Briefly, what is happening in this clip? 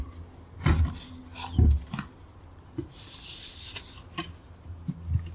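Metal parts of a power tool being handled and knocked during disassembly.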